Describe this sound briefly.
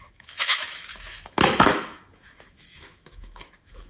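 Small plastic toy containers being handled and opened: a series of irregular clicks, snaps and scrapes of plastic cases and lids.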